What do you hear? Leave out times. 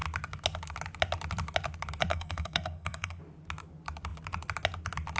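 Fast typing on a modded RK61 Pro mechanical keyboard with Aqua King switches, POM Jelly keycaps, lubed and clipped stabilisers, and tape and paper mods: a dense run of keystroke clacks.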